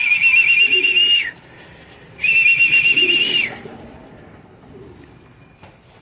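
A trilling pea whistle blown in two blasts of about a second and a half each, about a second apart, calling in a racing pigeon that is arriving at the loft. Faint pigeon cooing underneath.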